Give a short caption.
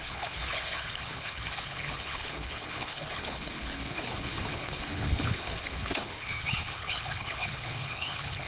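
Shallow rocky stream trickling steadily.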